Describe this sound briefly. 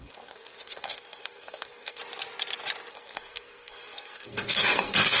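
Small clicks and taps of a protractor square and pencil against a wooden board.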